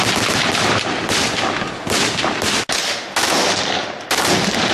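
Rapid automatic gunfire on a shooting range: a dense stream of sharp cracks that breaks off abruptly about three seconds in and starts again.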